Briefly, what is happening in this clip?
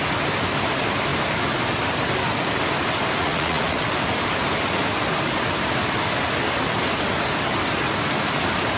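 River water cascading over rock ledges in whitewater falls: a loud, steady, unbroken rush of falling water.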